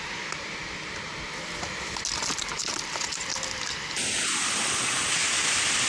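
A quick run of sharp clicks and crackles as a white sack is handled, about one and a half to three and a half seconds in. Then, after a cut, a steady rush of flowing river water.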